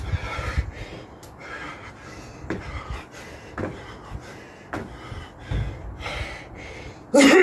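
A man breathing hard and panting during burpees and jump squats, with a few low thuds from his feet landing on patio slabs. Near the end comes a loud, partly voiced gasp.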